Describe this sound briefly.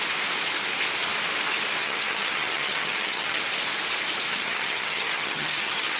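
Steady rain falling on a yard's concrete path and plants, with a few sharper drop hits here and there.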